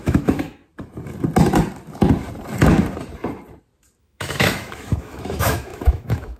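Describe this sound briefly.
A cardboard shipping box being handled and opened: thunks, scraping and tearing of cardboard, in several bursts separated by short silences.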